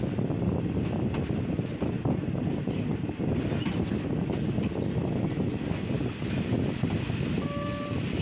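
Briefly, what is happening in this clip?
Passenger train carriage running at speed, heard through its open window: a steady heavy rumble with wheels clicking over the rail joints.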